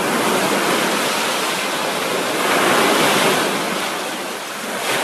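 Ocean surf breaking and washing up a sandy beach, a steady rush that swells to its loudest about halfway through.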